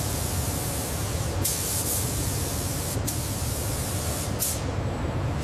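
Steady spraying hiss from a robotic arm's spray nozzle, with a low rumble underneath and short breaks or clicks every second or two.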